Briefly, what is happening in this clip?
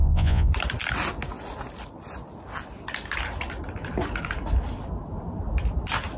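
Aerosol spray paint can spraying in two long, even hisses.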